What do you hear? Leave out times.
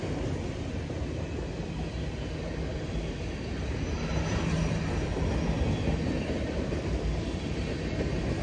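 CN freight train's tank cars rolling past close by, the steady loud rumble of steel wheels on rail.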